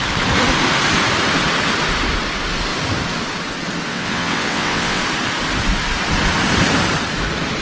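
Small surf breaking and washing up a sandy beach, a steady hiss that swells and eases in slow waves, with wind buffeting the microphone in low rumbles.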